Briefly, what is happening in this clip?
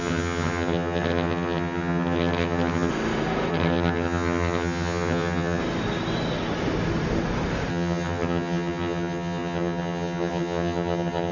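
R68 New York City subway train pulling out of an underground station: rail and wheel noise throughout, with the traction motors' whine rising in pitch as it gathers speed.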